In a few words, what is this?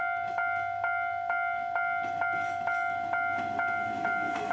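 crossing bell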